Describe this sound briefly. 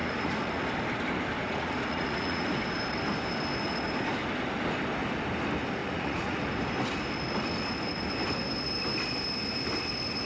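British Rail Class 47 diesel locomotive passing at the platform with a train of vans: its Sulzer engine running and the wheels rumbling over the rails.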